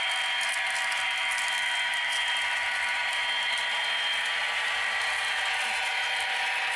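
HO scale model diesel locomotives running along the track with a freight train: a steady mechanical whine of their motors and gearing, with light clicks of the wheels over the rail joints at times.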